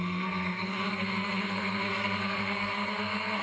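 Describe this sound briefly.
Multirotor quadcopter's electric motors and propellers droning steadily, recorded by the camera on board, with a hiss of wind.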